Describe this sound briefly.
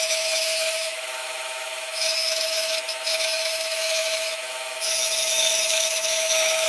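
Benchtop scroll saw running with a steady motor hum, its blade cutting slots in 9 mm plywood.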